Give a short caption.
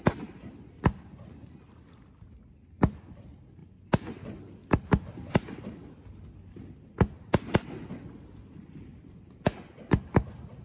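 Aerial fireworks shells bursting overhead: sharp bangs at irregular intervals, some in quick pairs or clusters of two or three.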